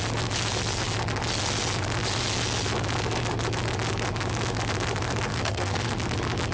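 Trophy truck's engine idling steadily with a constant low hum, heard close up from the truck.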